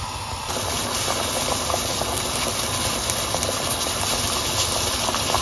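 A large stainless steel pot of water and chicken pieces boiling hard on a gas stove: steady bubbling full of small irregular pops, which starts abruptly about a second in after a quieter stretch.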